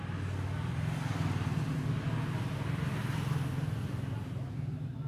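A passing motor vehicle's engine running, swelling to its loudest in the middle and fading towards the end.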